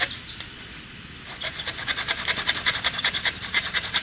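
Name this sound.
hand saw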